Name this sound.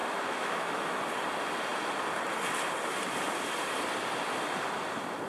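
ocean waves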